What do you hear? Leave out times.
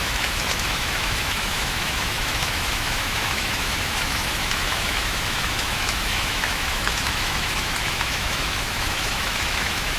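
Steady rain falling, an even hiss flecked with the patter of single drops.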